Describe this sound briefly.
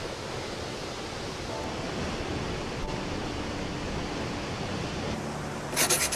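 Waterfall pouring into a pool: a steady rush of falling water.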